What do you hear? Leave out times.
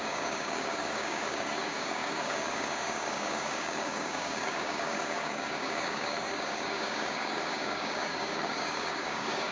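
Handheld gas blowtorch burning with a steady, unbroken hiss, its flame held on the tip of a bullet standing in a pan of water to anneal it.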